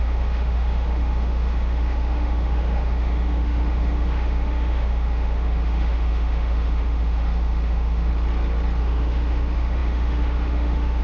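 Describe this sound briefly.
Light aircraft's single piston engine and propeller running steadily, heard from inside the cabin.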